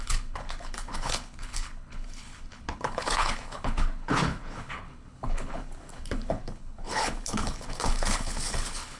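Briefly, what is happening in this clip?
Hockey card blaster boxes and foil card packs being torn open by hand: bursts of cardboard and wrapper tearing and crinkling, with small clicks and rustles as cards are handled between them.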